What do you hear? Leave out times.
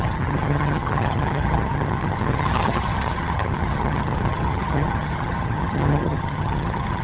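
Wind rushing over the microphone of a camera riding along on a road bike at racing speed: a steady, loud buffeting noise with no break.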